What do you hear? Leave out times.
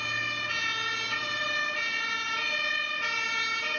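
German fire engine's two-tone siren (Martinshorn) sounding on an emergency run.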